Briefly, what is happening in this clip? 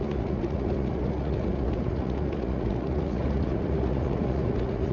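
Steady low background rumble with a faint constant hum underneath, unchanging throughout and with no voices.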